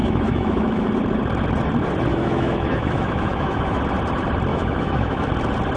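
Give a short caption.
Police car siren heard from inside a pursuing patrol car, over steady engine and road noise.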